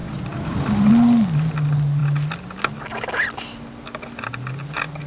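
Light clicks and knocks of a dial test indicator and its stand being handled and repositioned against a sanding disc mounted on an electric motor. Under them a man hums low, the pitch rising and falling about a second in.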